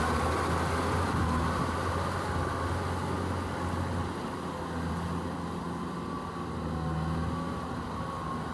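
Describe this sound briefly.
Kubota M6240SU tractor's diesel engine running steadily under load while working a flooded rice paddy.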